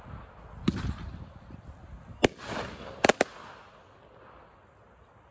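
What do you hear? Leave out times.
Flash Bang consumer firework cake firing its aerial shots.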